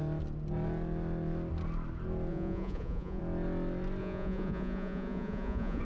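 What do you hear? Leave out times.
A 2016 Scion FR-S's 2.0-litre flat-four, fitted with Tomei unequal-length headers and a Manzo cat-back exhaust, heard from inside the cabin being driven hard at an autocross. The revs swing up and down repeatedly.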